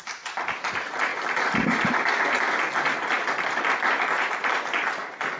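Audience applauding: the clapping starts a moment in, holds steady through the middle and fades near the end.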